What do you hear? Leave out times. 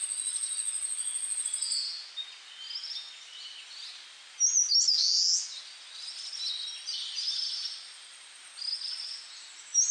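Birds singing.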